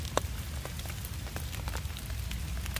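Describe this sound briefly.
Rain dripping in woodland.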